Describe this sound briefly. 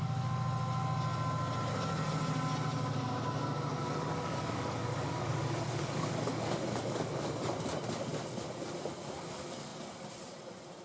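Diesel locomotive engines working hard under power. First, Class 68 No. 68001's V16 diesel passes close, loud, and fades away.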